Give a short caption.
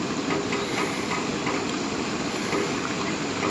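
Bacon sizzling in a frying pan on a two-burner camp stove: a steady hiss with scattered small pops and crackles.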